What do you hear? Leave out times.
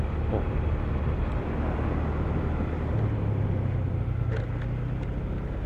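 Yamaha Xeon 125 scooter's single-cylinder engine running steadily under way, with wind and road noise over it.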